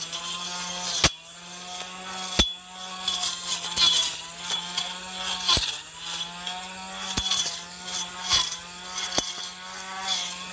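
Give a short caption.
Handheld grass trimmer with a spinning toothed disc blade running and cutting weeds: a steady motor hum whose pitch dips as the blade bites into the growth, with sharp clicks from the blade striking grit and stones.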